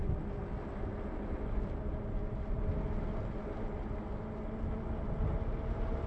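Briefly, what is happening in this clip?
An electric bike riding on a wet road, its motor whining in steady tones that drift slowly up and down in pitch with speed.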